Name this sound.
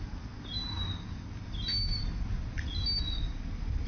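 gull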